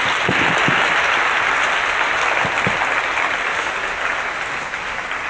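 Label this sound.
applause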